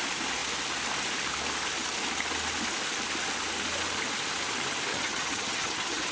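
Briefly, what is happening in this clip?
Small waterfall splashing steadily into a pond, an even rush of falling water.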